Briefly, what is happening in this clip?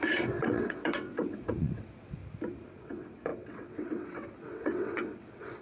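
Hydraulic 20-ton bottle jack being pumped with its steel lever handle to lift an axle: a long run of rapid metallic clicking and clanking. Scattered handling clicks come first.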